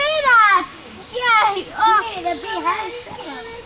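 Young girls squealing and shrieking in excitement: three loud, high, falling cries in the first two seconds or so, then quieter wavering voices.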